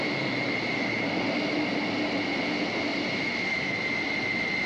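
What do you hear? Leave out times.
Twin General Electric J79 turbojets of an F-4G Phantom II running at taxi power as the jet rolls past: a steady high whine over a noisy rumble.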